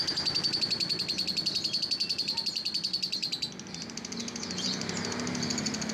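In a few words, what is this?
lovebird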